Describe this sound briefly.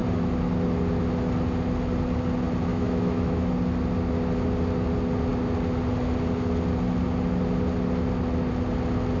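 Airbus A319 cabin noise from a window seat over the wing: the steady drone of the jet engines and rushing airflow during the descent, with a low hum underneath.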